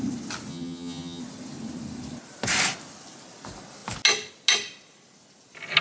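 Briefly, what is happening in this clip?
Metal knocks and clanks as a steel sluice gate is fitted and bolted into its frame.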